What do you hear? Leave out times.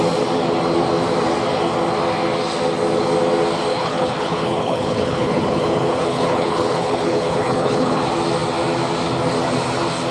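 ATR 72-600 twin-turboprop airliner's Pratt & Whitney PW127 engines and propellers running at low taxi power, a steady drone made of several steady tones that holds at one level without spooling up.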